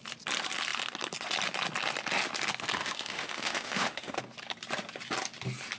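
Foil blind bag crinkling and crackling as hands squeeze it and tear it open to pull out the cardboard-boxed figure.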